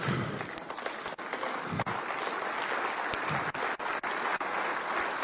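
A congregation applauding in a large hall: scattered claps that fill out into steady applause about one and a half seconds in.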